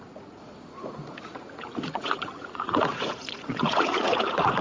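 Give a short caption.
Kayak paddle strokes dipping and pulling through calm lake water, with splashing and dripping and occasional sharp knocks.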